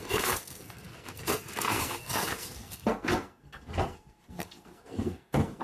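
Quick running footsteps crunching on gravel, then a few knocks and bumps as a glass door is pushed open.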